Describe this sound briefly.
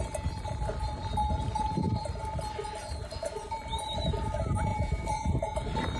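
Bells on a flock of sheep ringing and clanking without a break as the flock walks.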